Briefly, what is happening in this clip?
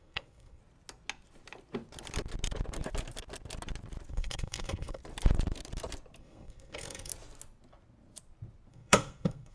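Hand ratchet clicking in repeated bursts as nuts are run down on upper control arm mounting bolts, with short pauses between bursts and a few sharper single clicks.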